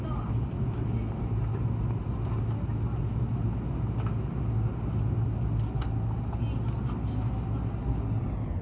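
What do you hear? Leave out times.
Yamanote Line train running, heard from inside the carriage: a steady low rumble with scattered short clicks and rattles.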